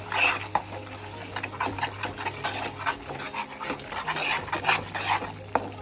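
Perforated steel spoon stirring and scraping a thick masala paste frying in oil in a pan, with sizzling, repeated scraping strokes and a quick run of clicks of the spoon against the pan near the end. The paste is being fried (bhuna) to the stage where it starts to release its oil.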